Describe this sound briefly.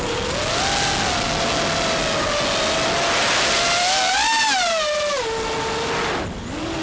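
FPV quadcopter's electric motors and propellers whining over a steady rush of prop wash and wind, recorded on the drone's own camera.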